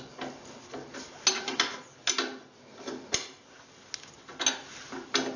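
Ring spanner working the rear axle nut of a Honda CBF125, turned in short strokes: a string of irregular sharp metal clicks and clinks.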